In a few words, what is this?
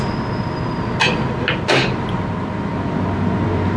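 craft knife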